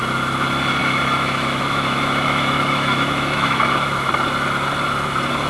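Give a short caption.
ATV engine running as it is ridden, its pitch shifting up and down in steps as the throttle and speed change.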